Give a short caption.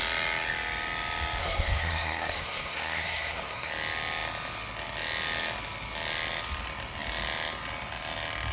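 Premier One electric sheep-shearing clippers running steadily, the comb and cutters buzzing as they shear through a ram's fleece.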